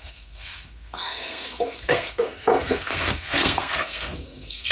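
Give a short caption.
Dog playing with a soft plush toy on a tiled floor: scattered clicks, scuffs and rustling.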